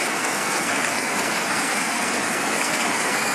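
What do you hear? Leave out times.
Heavy rain pouring steadily.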